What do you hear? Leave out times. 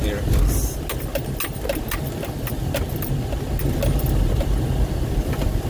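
Car driving over a rough, rutted dirt road, heard from inside the cabin: a steady low rumble with frequent clicks and rattles as it jolts over the ruts.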